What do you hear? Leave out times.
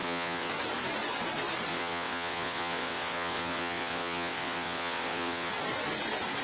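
Steady, even rush of flowing water, unchanging throughout.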